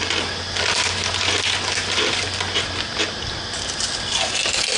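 Plastic chip bag crinkling and crunchy veggie chips being bitten and chewed, in irregular sharp crackles.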